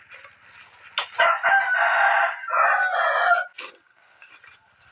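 A rooster crows once, starting about a second in and lasting about two seconds. Around it come short crackles and snaps of plastic bubble-wrap packaging being pulled open.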